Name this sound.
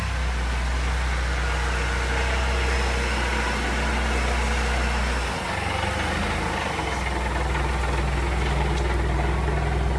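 forklift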